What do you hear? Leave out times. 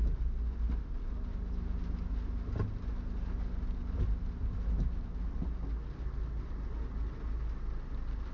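Rainy city street ambience: a steady low rumble of traffic under a light hiss of rain.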